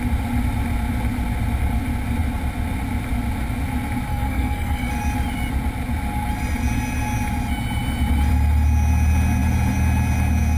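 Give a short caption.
Single-engine light airplane's piston engine and propeller running at low landing power, heard from inside the cockpit as a steady low drone.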